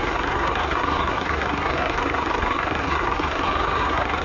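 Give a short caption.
Tractor engine idling steadily.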